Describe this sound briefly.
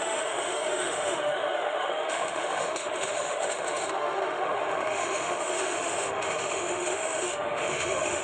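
A turning chisel made from an old sickle blade cutting a spinning wooden blank on a belt-driven wood lathe: a steady, loud, rough scraping.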